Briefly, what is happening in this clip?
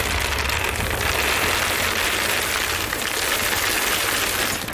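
Dense, continuous crackling and rustling as hands dig into the alien body's cavity during the autopsy, with a steady low hum underneath.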